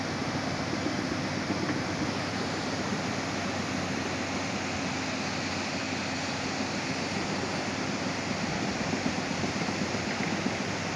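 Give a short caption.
Floodwater rushing steadily across a shallow stream crossing.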